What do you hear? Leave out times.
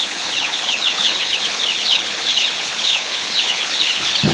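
Heavy rain falling steadily.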